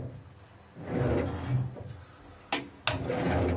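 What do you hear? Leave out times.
Lathe boring bar cutting inside a steel housing.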